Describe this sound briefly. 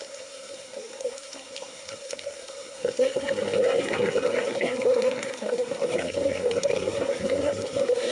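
Scuba regulator breathing heard underwater.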